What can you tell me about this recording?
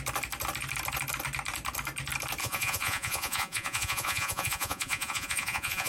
Sound effects > Objects / House appliances
Fast Mechanical Keyboard Typing 01
Fast typing on a mechanical keyboard. Take 1 Keyboard: havit HV-KB389L - Blue Switches